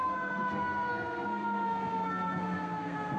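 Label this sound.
fire engine siren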